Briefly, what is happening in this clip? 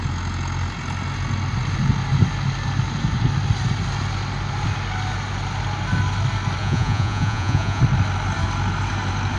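Diesel farm tractors running steadily while pulling field implements across tilled ground: a low, even engine drone.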